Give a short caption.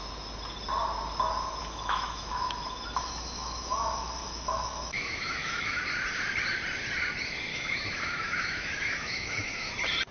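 Amazon rainforest ambience: a steady high insect trill under repeated short animal calls.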